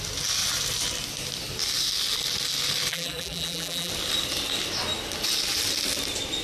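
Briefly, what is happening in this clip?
Hot oil in a cast-iron paniyaram pan sizzling in three short bursts as cooked paniyarams are lifted out of the wells with a metal skewer, with a few faint clicks of the skewer against the pan.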